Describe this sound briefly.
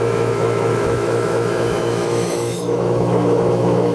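Electric bench grinder running with a steady motor hum while a high-carbon steel knife blade is ground against its wheel.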